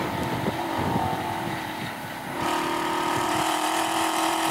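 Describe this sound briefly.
Chevrolet Camaro ZL1 1LE's supercharged 6.2-litre V8 at high revs in third gear, heard from inside the car. The engine note is loud.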